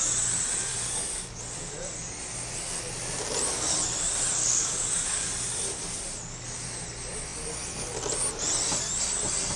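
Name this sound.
RC car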